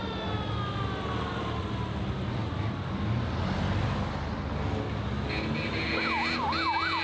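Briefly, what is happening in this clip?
Siren of a vintage Škoda 1203 ambulance.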